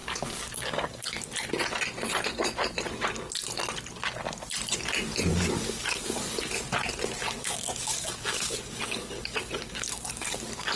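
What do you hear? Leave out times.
Close-up eating sounds: wet chewing and smacking of black-bean instant noodles with chili tuna and fried egg, a steady patter of small mouth clicks.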